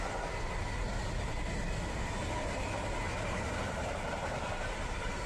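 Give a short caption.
Long freight train of container and swap-body wagons behind an electric locomotive rolling past at speed.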